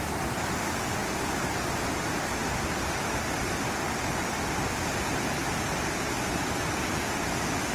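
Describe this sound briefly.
Waterfall pouring: a steady, loud rush of falling water with no break or change.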